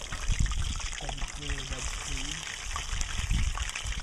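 Hot oil frying in a pan on a camp stove: a steady sizzling hiss, with a man's voice briefly in the middle.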